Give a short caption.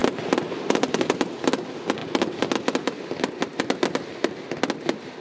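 Fireworks display.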